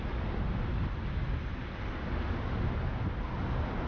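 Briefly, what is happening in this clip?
Steady low rumble of a car driving along a paved street: tyre and wind noise.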